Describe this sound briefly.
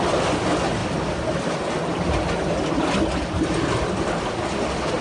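Seawater surging and splashing in the gaps between shoreline rocks.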